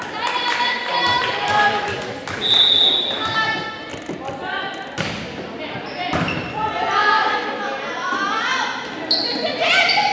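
Indoor volleyball rally in an echoing gym: sharp hits of the ball among short, gliding squeaks of sneakers on the hardwood court, with voices from players and spectators throughout.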